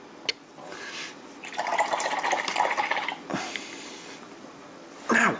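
A paintbrush being swished and rattled in a pot of rinse water for about a second and a half, after a single sharp click.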